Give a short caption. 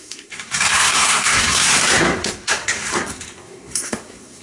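Roller blind being raised by pulling its bead chain.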